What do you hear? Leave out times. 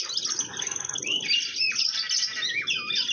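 A mixed aviary flock of parakeets, lovebirds, Java sparrows and mynas calling all at once: a dense chorus of chirps, squawks and squeals.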